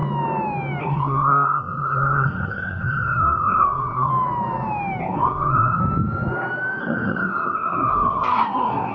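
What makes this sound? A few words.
fire engine siren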